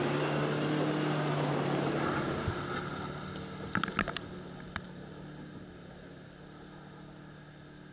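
Land Rover Discovery 2 Td5's 2.5-litre five-cylinder turbodiesel running at a steady speed as the vehicle drives through mud past the camera and away, fading over the second half. About halfway through come a few sharp clicks, mud flung against the camera.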